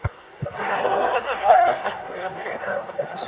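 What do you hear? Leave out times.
Players and spectators calling out on a football pitch during a free kick.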